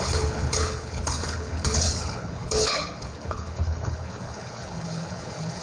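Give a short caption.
Green beans and carrot strips sizzling in a metal wok.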